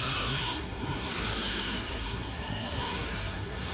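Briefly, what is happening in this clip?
FPV cinewhoop drone's motors and ducted propellers whining, the pitch rising and falling again and again as the throttle moves, over a steady hiss.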